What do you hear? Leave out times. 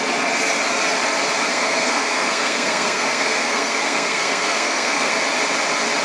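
Hand-held LPG gas torch burning with a steady, continuous rushing hiss. Its flame is heating a copper boiler toward red heat for silver soldering.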